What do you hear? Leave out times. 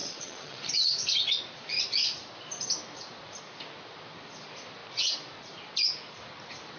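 Small birds chirping, a few short calls at a time, over a faint steady hiss.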